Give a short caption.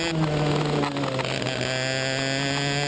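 Racing kart engine heard onboard, running at high revs.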